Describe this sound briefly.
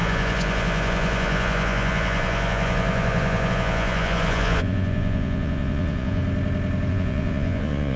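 John Deere 4520 compact tractor's diesel engine running steadily.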